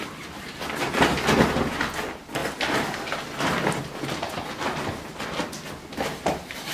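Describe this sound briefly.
Rustling and crinkling of a fabric tote bag and plastic carrier bags being handled, opened and folded, in irregular bursts.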